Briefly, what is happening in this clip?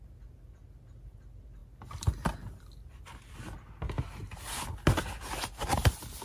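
Plastic Blu-ray keep case and cardboard slipcover being handled.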